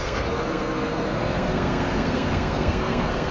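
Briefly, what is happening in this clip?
John Deere loader's diesel engine running and revving up and down as the loader works its bucket.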